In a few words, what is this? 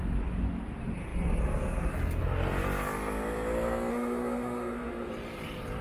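vehicle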